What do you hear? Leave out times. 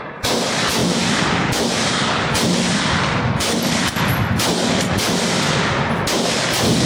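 A rifle fired repeatedly.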